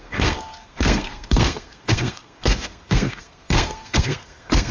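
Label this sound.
dumbbell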